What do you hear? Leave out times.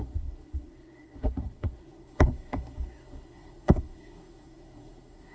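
Computer keyboard keys and mouse buttons clicking in irregular, scattered taps.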